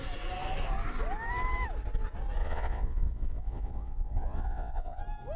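Roller-coaster riders whooping and screaming, long drawn-out "woo" calls, a few overlapping, loudest from about three and a half seconds in, over a steady low rumble of wind on the microphone as the train speeds along.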